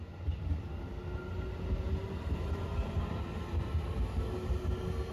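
JR Central 313 series electric train passing close by. Its wheels knock over the rail joints in a steady, rhythmic run starting about half a second in, over a steady whine.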